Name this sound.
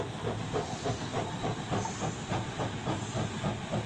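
steam locomotive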